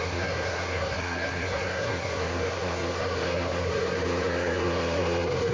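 Dyson 360 Vis Nav robot vacuum running, its suction motor whirring steadily, getting a little louder near the end.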